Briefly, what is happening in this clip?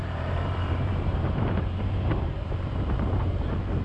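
Honda Click 125i scooter's single-cylinder engine running at a steady pitch under load, climbing a steep grade with a passenger aboard. Wind buffets the camera microphone.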